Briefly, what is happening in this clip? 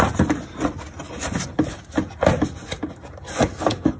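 Hard plastic air box cover being worked into place over the air filter: irregular knocks, taps and scrapes of plastic on plastic as its tongues are pushed into their tabs.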